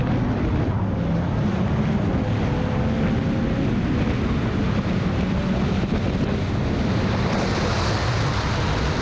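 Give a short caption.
Drift car engine revving hard, its revs rising and falling continuously, with tyres squealing and skidding as the car slides through the corners.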